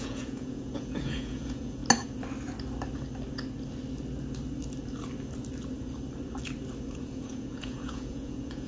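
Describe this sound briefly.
A person chewing spoonfuls of cereal in milk close to the microphone, with a spoon clicking sharply against the bowl now and then, over a steady low hum.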